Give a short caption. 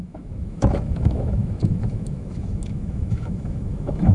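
Wind rumbling on the microphone and water moving against the hull of a small fishing boat.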